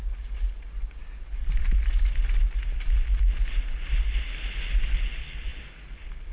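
Downhill mountain bike descending a dirt forest trail, heard from a helmet-mounted camera. Wind buffets the microphone, the tyres rush over the dirt, and the bike rattles and knocks over bumps, loudest about one and a half seconds in. The rushing hiss gets louder from about three and a half to five and a half seconds in.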